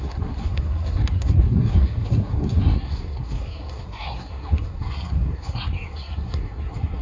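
Hoofbeats of a Shire horse moving under a rider, over a steady low rumble. A few short high-pitched calls come in about midway.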